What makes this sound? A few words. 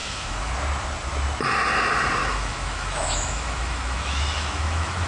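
breath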